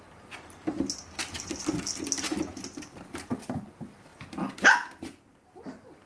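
Chihuahua puppy giving short barks and yips as it plays, the loudest a sharp bark about five seconds in, amid scuffling and clicks on the wooden floor.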